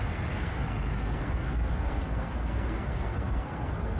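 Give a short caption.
Steady low outdoor street rumble with a hiss over it, broken by three brief sharp sounds.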